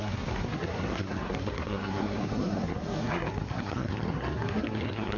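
Drone's electric motors and propellers buzzing steadily in flight, heard from its onboard camera, with wind noise on the microphone. The buzz shifts in pitch briefly near the start and again about three seconds in, as the motors change speed.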